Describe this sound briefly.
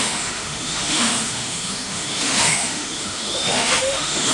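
Slot cars racing round a large banked multi-lane track.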